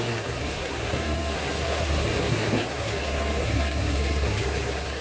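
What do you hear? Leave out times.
Heavy rain falling on a tile roof, a steady hiss, with a low rumble that swells and fades underneath at times.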